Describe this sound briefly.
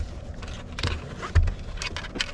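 Rummaging among gear and a fan's power cord to plug it in.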